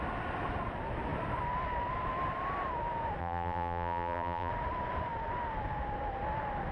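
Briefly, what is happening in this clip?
Stealth Bomber electric bike riding fast on asphalt: a steady whine that drifts up and down in pitch with speed, over a heavy rush of wind on the microphone.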